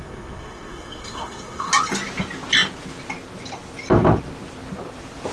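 Whisky being poured from a bottle into a tulip-shaped nosing glass, trickling and splashing in small irregular sounds for a couple of seconds. A single louder knock follows about four seconds in.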